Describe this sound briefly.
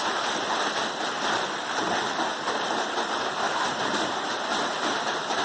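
Heavy hailstorm: hail and rain pelting the ground in a dense, steady din.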